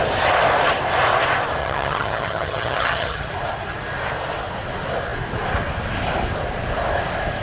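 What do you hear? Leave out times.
Mitsubishi F-2 fighter's single F110 turbofan engine on landing.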